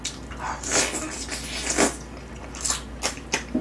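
Close-up eating sounds: biting into and chewing pieces of braised chicken, in irregular wet bursts, with a few sharp clicks from metal tongs.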